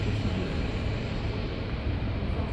Bahnhofsvorstadt, Bremen, Deutschland - bremen, main station, track 11
At a track at bremen main station. The sound of different trains passing by or entering the station, rolling suitcases passing a metal surface, a queeking elevator door and an announcement.
soundmap d - social ambiences and topographic field recordings